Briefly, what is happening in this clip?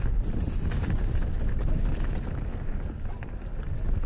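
Wind buffeting the microphone over a mountain bike rolling along a rocky trail covered in dry leaves: tyre crunch and drivetrain rattle, with occasional knocks as the bike hits rocks and roots.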